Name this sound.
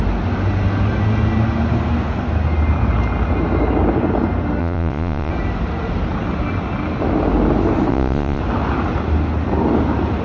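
city ambience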